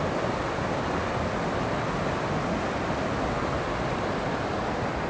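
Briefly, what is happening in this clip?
Fast-flowing mountain river rushing over rocks and rapids.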